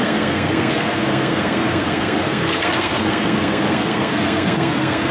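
CNC laser cutting machine running with a steady mechanical hum and fan noise, with a few light metallic clinks, the loudest about halfway through.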